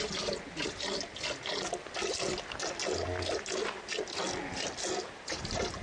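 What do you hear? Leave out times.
Milk squirting by hand from a cow's teats into a plastic container: a run of quick, rhythmic squirts.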